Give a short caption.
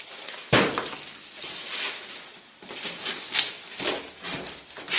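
Cardboard packaging being pulled apart, folded and tossed aside, in irregular crackling rustles.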